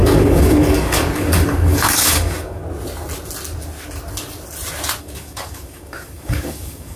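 Fabric strap of a posture-corrector back brace rustling as it is pulled tight around the waist and fastened, with one sharp rasp about one and a half seconds in, then only faint small rustles and clicks.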